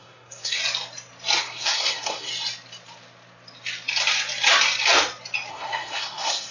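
Trading cards and foil card packs being handled and set down on a table: irregular bursts of rustling and clattering with short pauses between them.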